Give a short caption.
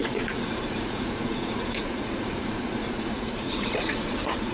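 Cardboard trading-card box, a 2017-18 Donruss Optic NBA Mega Box, being picked up and turned in the hands: scattered light taps, scrapes and rustles.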